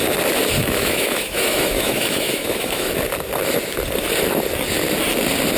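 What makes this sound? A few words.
wind noise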